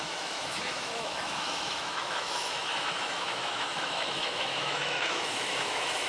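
Heavy recovery truck's 440-horsepower diesel engine running steadily as the truck is manoeuvred into position behind the vehicle to be recovered.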